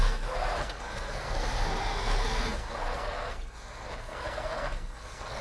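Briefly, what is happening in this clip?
Electric motor and gear train of a 1983 Radio Shack off-road RC buggy whining in medium gear on a nickel-metal hydride battery pack. The pitch rises as it picks up speed, and the sound dips briefly a few times as the throttle is let off.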